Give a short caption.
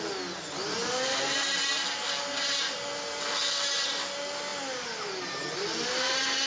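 High-speed hand-held rotary carving tool cutting into wood with a small bit: a steady motor whine over a hiss of cutting. The whine sags in pitch and recovers several times as the bit bites in under load.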